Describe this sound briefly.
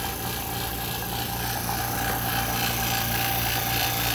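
AC vacuum pump running steadily, evacuating a car's air-conditioning system through the manifold gauge hoses before the refrigerant charge.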